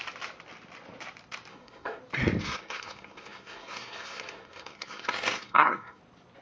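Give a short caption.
Sheet of paper rustling and crinkling as it is dragged over a carpet and pawed at by a kitten.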